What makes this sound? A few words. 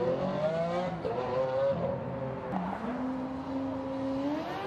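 car engine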